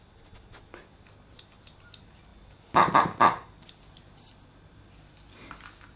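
A few light clicks, then a Siberian husky gives a short vocalization in three quick bursts about three seconds in.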